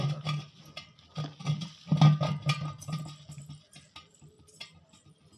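Hands rubbing and squeezing plastic toy animals in soapy water and foam: irregular wet squelches and clicks, thinning out after about four seconds.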